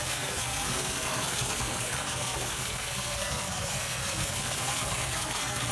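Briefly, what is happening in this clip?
Water gushing and spraying steadily under pressure from a burst overhead pipe, onto a car.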